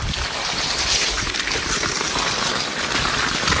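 Steady rushing, scraping hiss of a person sliding down a snowy slope on his backside, with wind rumbling on the phone's microphone.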